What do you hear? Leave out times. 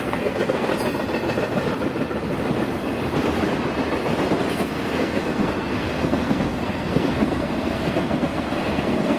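Freight train's trailer-carrying intermodal spine cars rolling past at speed: a steady rumble and clatter of steel wheels on the rails.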